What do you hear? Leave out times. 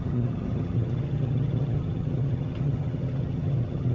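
A car being driven on a paved road, heard from inside the cabin: engine and road noise making a steady low drone.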